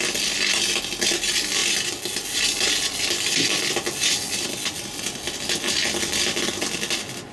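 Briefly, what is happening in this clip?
Bug zapper grid driven at about 4,000 volts by microwave oven transformers, arcing through a sprig of Leylandii foliage.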